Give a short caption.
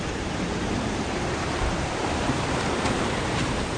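Surf washing and foaming through channels in the rocks, a steady rush of sea water, with wind rumbling on the microphone.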